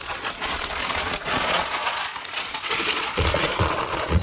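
Plastic packaging of rubber gloves crinkling as it is handled, with a few soft knocks near the end as items go into a plastic storage basket.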